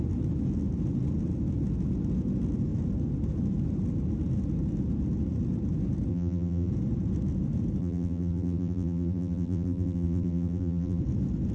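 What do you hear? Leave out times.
Inside the cabin of a Boeing 737-800, its CFM56-7B jet engines spooling up to takeoff power.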